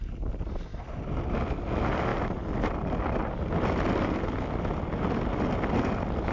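Loud wind buffeting the microphone, a steady low rumbling noise that holds without a break.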